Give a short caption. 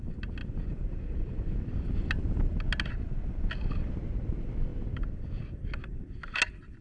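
Wind buffeting a selfie-stick camera's microphone in paraglider flight: a loud, unsteady low rumble with scattered sharp clicks.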